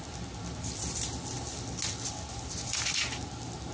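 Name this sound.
craft materials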